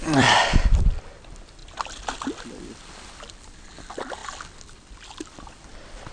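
A hooked trout splashing and thrashing at the water surface as it is played in close to the bank, with the biggest splash under half a second in and smaller splashes after.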